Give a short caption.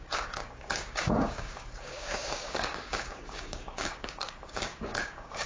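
A deck of round animal totem oracle cards being handled and shuffled by hand: faint scattered clicks and rustles of card stock.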